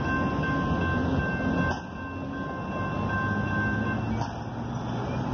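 Expo Line light rail train running through a street grade crossing: a steady low motor hum with a high, steady whine over it that fades out about three and a half seconds in.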